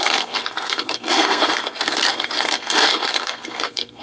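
A bundle of wooden strike-on-box matchsticks rattling and clattering as it is worked between the hands and spilled out onto a tabletop, a dense run of small clicks and rustles.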